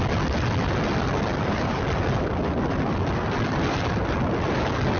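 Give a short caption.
Loud, steady wind rush buffeting the microphone of a vehicle travelling along a road, with the vehicle's running and road noise underneath.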